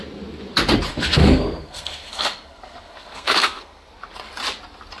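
Loaded steel tool chest drawer pushed shut, its socket-filled tray rattling, with a solid thud about one and a half seconds in. A few lighter clicks and knocks follow as small items are handled.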